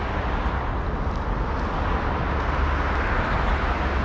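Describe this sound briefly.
Steady city traffic noise: cars driving along a multi-lane road below, a continuous rumble of engines and tyres.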